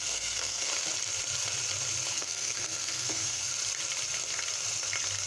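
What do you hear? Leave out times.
Onion, ginger, garlic and green-chilli paste frying in hot mustard oil, a loud steady sizzle that starts as the wet paste hits the oil and eases a little as it cooks, with a wooden spatula stirring it now and then.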